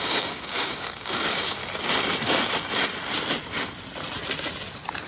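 Dry fallen leaves and a plastic bag rustling and crinkling as a person moves and kneels in the leaf litter, in irregular crackles that get quieter near the end.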